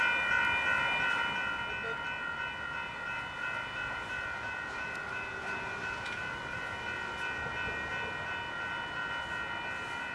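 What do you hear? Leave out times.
Railroad crossing warning bell ringing in a rapid, steady pattern while a train passes through the crossing.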